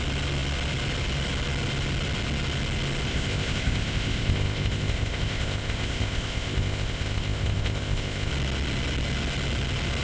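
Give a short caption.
Blade 130X micro RC helicopter's electric motors and spinning rotors, heard from a camera strapped to the airframe: a loud, steady, high whine with a low drone underneath that shifts in pitch a few times as the helicopter flies.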